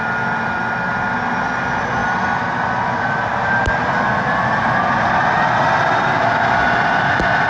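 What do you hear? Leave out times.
M1A1 Abrams tank's AGT1500 gas turbine engine whining steadily as the tank creeps over sand.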